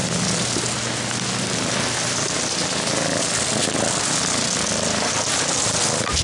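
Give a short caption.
Domestic cat purring steadily close by, swelling and easing with its breathing.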